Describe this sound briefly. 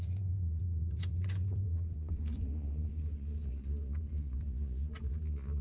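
Holden VZ SS Ute's 5.7 L V8 idling, heard from inside the cabin.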